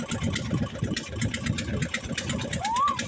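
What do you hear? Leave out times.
Engine of a motorised wooden river boat running steadily with a fast, even chugging.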